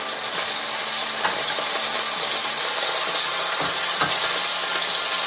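Peeled shrimp sizzling steadily in hot oil in a wok over high heat, with a few light clicks of metal tongs as they are turned over.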